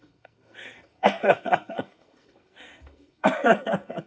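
A man laughing in two bursts, one about a second in and one near the end, with breathy sounds between.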